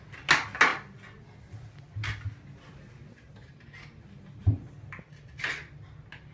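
Clear hard-plastic toothbrush package being handled and pried open: a handful of short, sharp plastic crackles and clicks, the loudest two close together near the start.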